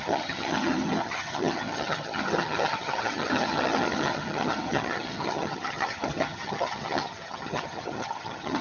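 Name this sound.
water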